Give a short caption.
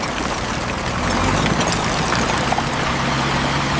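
Heavy construction machinery engines running, a steady low drone under a loud hiss.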